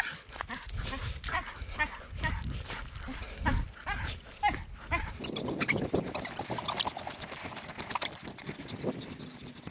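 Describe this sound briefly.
Excited Siberian huskies on their leads making short whines and yelps amid scuffling and footsteps.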